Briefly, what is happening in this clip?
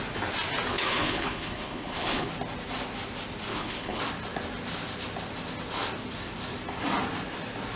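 Two sharp knocks.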